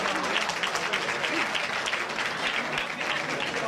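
Audience applauding as a sung improvised Basque verse (bertso) comes to an end: many hands clapping in a dense, steady patter.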